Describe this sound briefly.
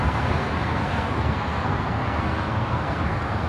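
Car driving slowly: a steady low rumble of engine and road noise.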